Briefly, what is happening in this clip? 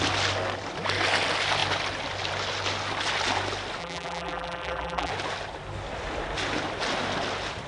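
Water rushing and splashing past the bow of a catamaran under way, rising and falling, with a steady low hum underneath.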